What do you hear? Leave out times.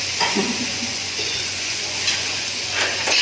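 Shredded vegetables for kottu sizzling on a hot flat-top griddle while a metal spatula stirs and turns them, with a few irregular scrapes and clinks of the spatula on the plate. A steady low hum runs underneath.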